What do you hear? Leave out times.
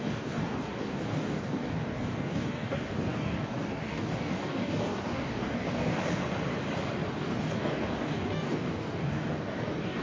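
Double-stack intermodal container cars of a freight train rolling past, their steel wheels running steadily on the rails.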